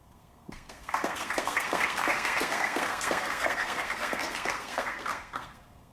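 Audience applauding: many people clapping together, starting a little under half a second in and dying away about a second before the end.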